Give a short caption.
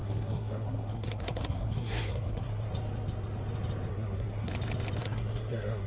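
Microlight paramotor engine running steadily with a low hum, with a few brief hissy bursts and quick clusters of clicks over it.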